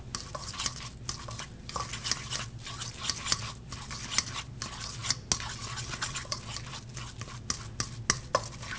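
A fork stirring and mashing a thick egg-yolk and pesto filling in a bowl, with quick, irregular clinks and scrapes of the fork against the bowl.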